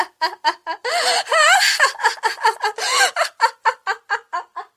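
A high-pitched, cackling villain's laugh, done in a put-on voice: rapid 'ha-ha-ha' pulses at about five or six a second, with a wavering, squealing stretch about a second in.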